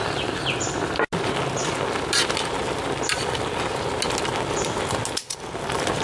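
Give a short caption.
Wood fire crackling under a cooking pot: scattered sharp snaps over a steady hiss.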